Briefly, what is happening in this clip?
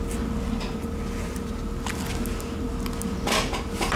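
Short crackling and tearing sounds as a plastic pry tool levers a smartphone battery free of its adhesive.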